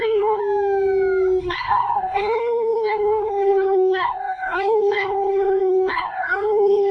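American Cocker Spaniel puppy howling: a run of short howls that each start high and slide down, one after another. A steady lower held note sounds under them, breaking off and starting again every couple of seconds.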